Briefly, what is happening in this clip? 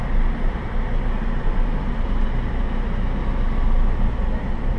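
Keys jangling and a few knocks.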